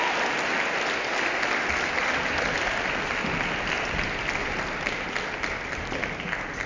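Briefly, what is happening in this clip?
Audience applauding.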